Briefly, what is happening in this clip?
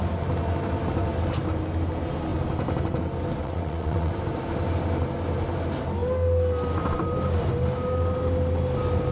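Skid steer's diesel engine running steadily under load as it pulls a scraper pan, with a steady whine over the engine drone.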